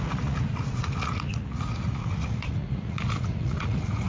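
Plastic toy crane truck pushed over gritty dirt: its plastic wheels crunch and scrape, with a handful of sharp clicks. A low steady rumble sits underneath.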